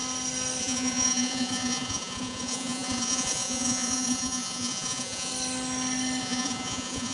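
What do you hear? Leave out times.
CNC router spindle running with a steady whine as its cutter bores round recesses into a camphor laurel board.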